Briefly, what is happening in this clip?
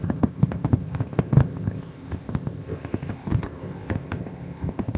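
A large aerial fireworks display.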